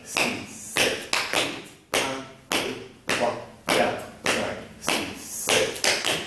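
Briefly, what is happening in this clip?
Line-dance footwork.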